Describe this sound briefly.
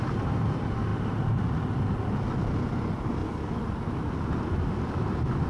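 Motorcycle riding along steadily, its engine running evenly under a continuous rush of riding noise, with no sudden changes.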